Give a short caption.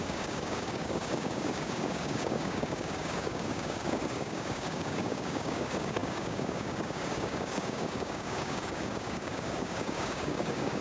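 Lotus Elan M100 driven at speed, heard from inside the cabin: a steady rush of wind and road noise that does not let up.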